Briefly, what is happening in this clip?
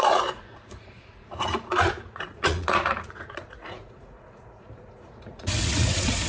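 Hand-held can opener working around the lid of a tin of peas in a run of sharp metal clicks and scrapes.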